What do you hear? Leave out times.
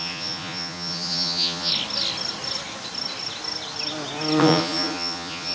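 An insect chirps steadily in rapid, evenly spaced pulses, with scattered short chirps among them.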